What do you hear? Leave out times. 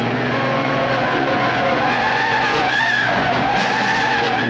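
Two sports cars, a Triumph Spitfire and an Austin-Healey, racing: engines droning steadily at speed.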